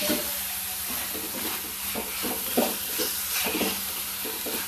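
Spatula stirring and scraping onion-tomato masala frying in oil in a kadhai, over a faint sizzle. A few short scrapes stand out between about two and four seconds in.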